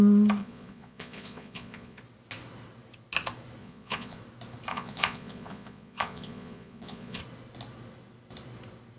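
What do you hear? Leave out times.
Computer keyboard keys and mouse buttons clicking at an irregular pace, like someone working keyboard shortcuts and selecting with a mouse.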